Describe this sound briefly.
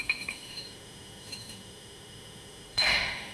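Hammer blows on a steel flail-mower roller end cap, knocking the worn stub shaft out of its hole after the welds have been gouged away.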